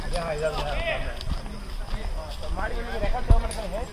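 Indistinct voices of people talking, with a single sharp thump a little past three seconds in.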